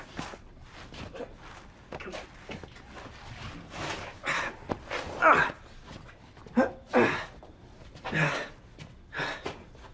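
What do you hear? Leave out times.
Grunts, heavy breaths and scuffling as a man hauls another man's weight along, with bumps and knocks. A heavy slam or thud.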